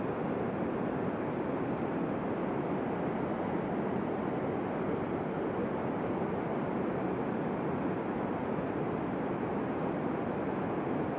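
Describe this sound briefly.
Rain-swollen mountain stream and waterfall in flood, rushing steadily over rocks across the road.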